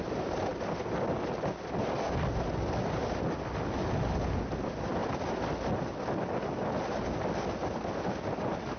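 Wind buffeting the microphone over the steady rush of water foaming along the hull of a car ferry cruising at speed, with a low rumble underneath.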